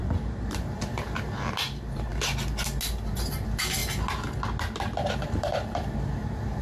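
Glass jar clinking and knocking, and small pieces of cooked seafood clattering out of it onto a serving plate: a series of separate sharp clicks and clatters.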